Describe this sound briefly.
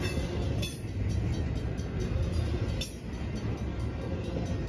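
Intermodal freight train of double-stack container cars and trailer flatcars rolling past close by, a steady heavy rumble of steel wheels on rail.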